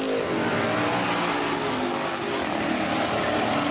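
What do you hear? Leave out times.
A pack of eight-cylinder dirt-track stock cars racing at full throttle, their engines running continuously. The engine pitch swells and falls several times as cars pass by.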